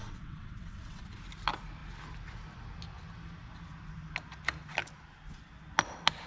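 A wrench clicking and tapping against the battery's ground-cable terminal clamp as it is loosened: a dozen or so short metallic clicks at uneven intervals, coming closer together near the end, over a steady low hum.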